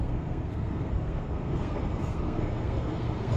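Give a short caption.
Old MTR Island Line M-Train running, heard from inside the car: a steady rumble of wheels on rail and running gear.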